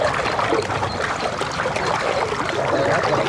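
Water trickling and splashing with a steady, busy babble.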